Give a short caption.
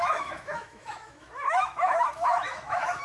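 Many dogs barking and yelping at once in a dense, overlapping chorus.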